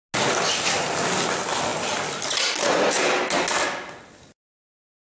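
Skateboard wheels rolling on hard ground, then several sharp clacks and knocks of the board hitting the ground about two to three seconds in, which are the loudest part before the sound fades. The sound cuts in and off abruptly.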